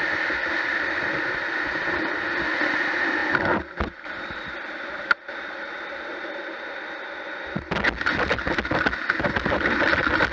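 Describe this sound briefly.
Gutter vacuum running with its nozzle in the gutter: a steady motor whine over rushing air.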